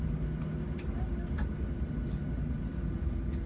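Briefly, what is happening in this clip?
Airliner cabin noise while taxiing after landing: a steady low rumble of the idling engines and rolling wheels.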